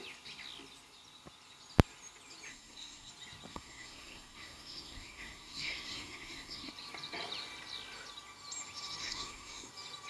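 Birds chirping and singing in a garden, many short calls throughout, with a single sharp click about one and a half seconds in.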